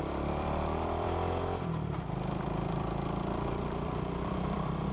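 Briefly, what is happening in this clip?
Motorcycle engine running under way, its note rising and falling.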